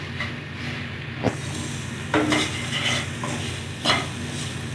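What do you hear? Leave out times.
Wooden spatula stirring and scraping chopped cabbage and vegetables around a non-stick pan.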